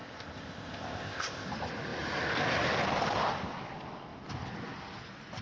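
Road traffic passing on the carriageway beside the walkway: a steady tyre-and-engine noise, with one vehicle swelling past, loudest about three seconds in, then fading.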